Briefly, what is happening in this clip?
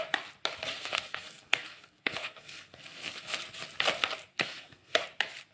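Boiled fish flesh and peeled shrimp being mashed into a paste in a plastic basin: rapid, irregular scraping and squishing strokes against the bowl.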